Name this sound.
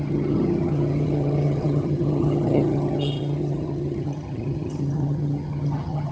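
vehicle engine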